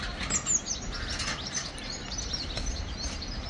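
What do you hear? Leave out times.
Small birds chirping, many short high calls throughout, over a steady low outdoor rumble.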